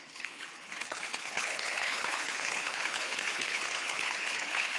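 A congregation applauding, many hands clapping. The applause swells about a second in and then holds steady.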